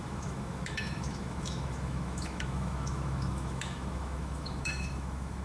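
Thick wet batter squishing and dripping as gloved hands coat stuffed tofu in a glass bowl, with a few light clinks against the glass. A steady low hum runs underneath.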